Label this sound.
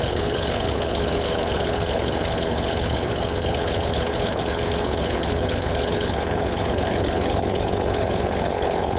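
airplane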